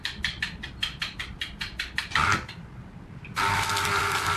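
Electric arc welding on a steel plate seam: the electrode is scratched and tapped to strike the arc, which sputters on and off in quick crackles, about seven a second. After a short pause, about three and a half seconds in, the arc catches and burns with a steady crackling hiss.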